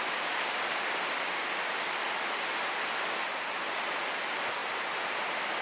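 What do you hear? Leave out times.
Heavy rain falling on a greenhouse roof of 80-micron UV plastic film: a steady, even hiss of dense drops.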